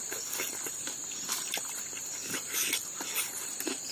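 Close-up eating sounds: soft scattered clicks and lip smacks of chewing a mouthful of cooked silkworm pupae and rice, with one sharper click about one and a half seconds in. A steady high insect whine, like crickets, runs behind.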